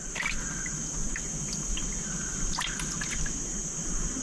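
A steady high-pitched drone of insects, with a few soft clicks and taps scattered through it.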